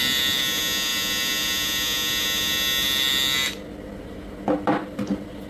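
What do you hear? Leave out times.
Kemei cordless hair trimmer running with a steady electric buzz, at roughly 11,000–12,000 rpm by the RPM gauge.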